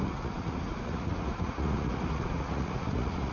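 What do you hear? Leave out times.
Wind rushing over the helmet camera's microphone while a Honda Africa Twin CRF1000L cruises steadily through a road tunnel, its running blended with the tunnel's traffic noise.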